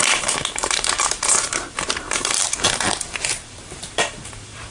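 A foil Pokémon card booster pack crinkling and tearing as it is ripped open by hand, in a quick run of rustles that stops after about three and a half seconds. A single sharp tick follows a little later as the cards are handled.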